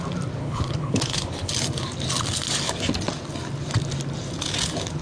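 Kitchen knife slicing and trimming raw beef tongue on a wooden cutting board: soft cutting and peeling noises with a few light taps of the blade against the board.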